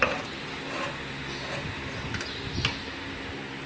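Sharp metallic clicks and taps as steel wire and pliers knock against the fence machine's wire-straightening roller blocks, the loudest just after the start, over a steady low hum.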